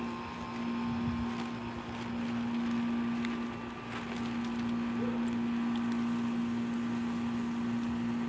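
A steady, low mechanical hum, like a motor running, with a few faint soft knocks and rustles over it.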